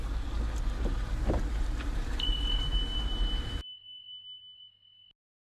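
Lada Niva engine and road noise heard inside the cabin, a steady low rumble as it drives a muddy dirt track, cutting off abruptly about four seconds in. About two and a half seconds in, a single steady high beep starts; it runs on alone over a faint hum after the driving sound stops and ends shortly before the close.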